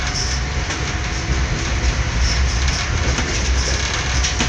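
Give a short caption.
Passenger train running along the track, heard from inside the carriage: a steady low rumble of wheels on rail with occasional short clicks.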